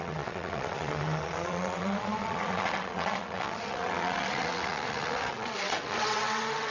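Drag car's engine running hard on the start line, revving up and then launching away down the strip, with a few sharp cracks along the way.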